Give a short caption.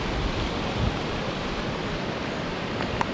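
Steady rushing hiss of flowing floodwater.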